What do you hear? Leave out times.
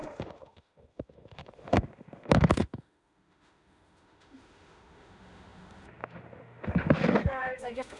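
A phone dropping into bath water, recording as it goes.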